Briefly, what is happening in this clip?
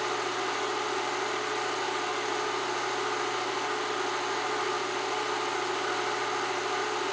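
8mm film projector running, a steady mechanical whir.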